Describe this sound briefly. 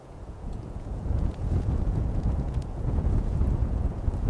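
Wind rumbling and buffeting on the microphone in gusts.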